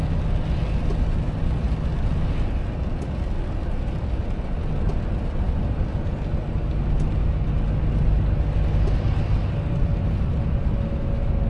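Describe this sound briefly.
Volvo FH truck running on a wet road, heard from inside the cab: a steady low engine drone with tyre and road rumble.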